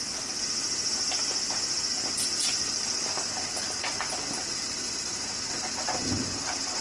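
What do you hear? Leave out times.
Eggplant slices dropped one at a time into a pot of cold water with sliced potatoes, giving a few short splashes and clicks over a steady high-pitched hiss.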